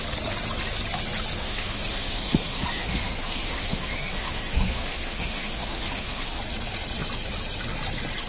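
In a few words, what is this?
pond spillway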